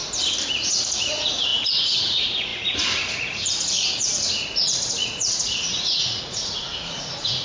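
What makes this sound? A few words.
birds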